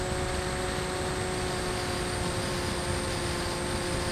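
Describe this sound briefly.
Bixler 2 model plane's electric pusher motor and propeller running at a steady cruise throttle, heard from on board: an even multi-tone hum and high whine over a rush of air noise, unchanging throughout.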